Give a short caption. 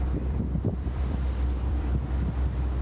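Boat engine running with a steady low drone, with wind buffeting the microphone and water washing along the hull.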